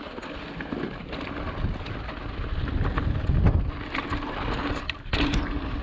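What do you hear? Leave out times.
A mountain bike rolling along a dirt trail, its tyres crunching over dirt and gravel, with scattered knocks and rattles from the bike and gusts of wind rumbling on the action-camera microphone.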